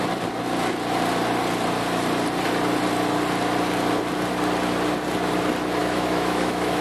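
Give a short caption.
Outboard motor of a coaching launch under way.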